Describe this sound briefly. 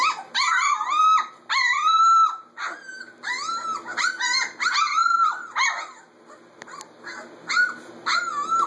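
A litter of Labrador retriever puppies whining and yipping.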